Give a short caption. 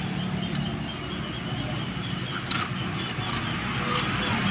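A dog chewing on a raw leafy vegetable.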